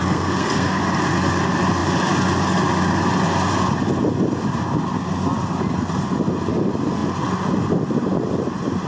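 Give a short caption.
Kubota DC70 Plus rice combine harvester working through a standing crop: its diesel engine hums steadily under the rough, even noise of the cutting and threshing machinery.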